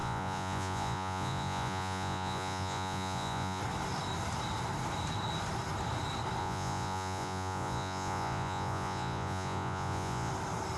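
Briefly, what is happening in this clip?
Tyne and Wear Metro train running, heard from inside the carriage: a steady rumble of wheels on rail with motor hum.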